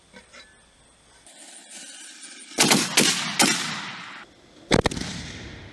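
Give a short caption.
Fireworks going off.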